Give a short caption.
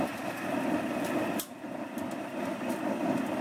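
Small sawdust (biomass) burner firing at full flame, a steady, even roar from the burning jet and its forced air, with faint scattered crackles.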